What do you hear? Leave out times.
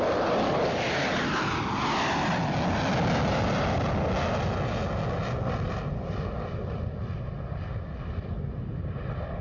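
F-14B Tomcat's twin General Electric F110 turbofans in full afterburner on a simulated wave-off, the jet accelerating away.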